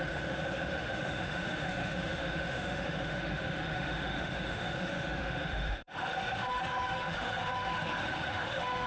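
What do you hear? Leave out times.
An engine running steadily at idle.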